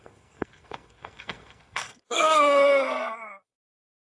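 A few short knocks, then a man's loud, pained groan lasting about a second and falling in pitch, which cuts off suddenly.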